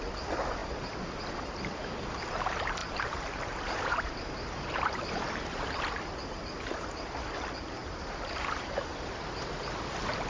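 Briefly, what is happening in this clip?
Sea surf: small waves washing onto a shore in a steady rush, broken by irregular short splashes.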